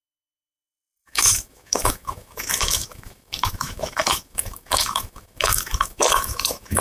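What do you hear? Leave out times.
Close-miked chewing and wet mouth sounds of a person eating roti with chicken masala curry, a dense run of small clicks and smacks.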